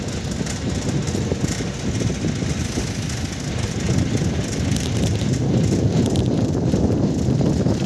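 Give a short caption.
Steady low rumble of airport apron background noise.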